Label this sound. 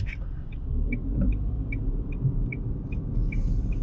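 turn signal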